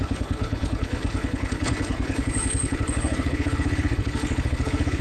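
Dirt bike engine running at low revs, with an even pulse of about ten beats a second.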